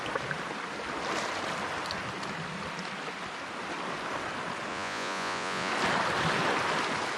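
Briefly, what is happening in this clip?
Sea surf washing steadily on a rocky shore, with wind on the microphone.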